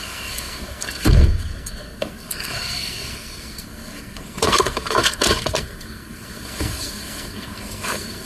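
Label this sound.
car door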